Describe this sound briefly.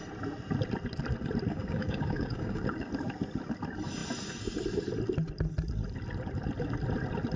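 Scuba diver breathing through a regulator.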